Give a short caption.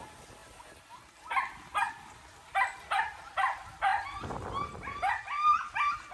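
Dogs barking in short, sharp barks.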